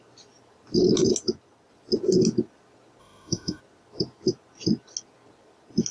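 Computer mouse clicking softly: two fuller clicks in the first half, then a quicker run of about six light ticks.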